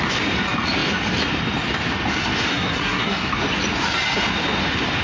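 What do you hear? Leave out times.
Tezgam Express passenger coaches passing at speed: a loud, steady rumble of steel wheels on rail with clickety-clack over the rail joints.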